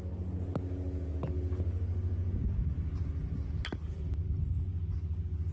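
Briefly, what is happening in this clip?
Bat hitting baseballs in a batting cage: several sharp cracks.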